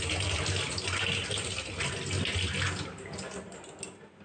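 Kitchen tap running into a steel sink while a green papaya is rinsed under the stream; the flow stops near the end, leaving a few light clicks.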